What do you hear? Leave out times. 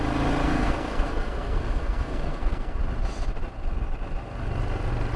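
Royal Enfield Himalayan's single-cylinder engine running while riding.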